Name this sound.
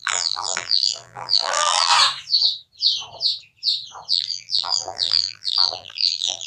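bird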